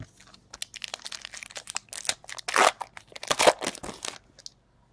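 Foil wrapper of a trading-card pack being torn open and crinkled by hand: a run of crackling rustles that stops shortly before the end.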